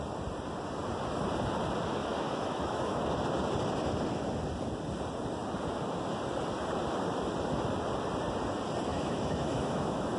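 Lake Michigan surf: waves breaking and washing up a sandy beach in a steady rush, swelling a little about three to four seconds in.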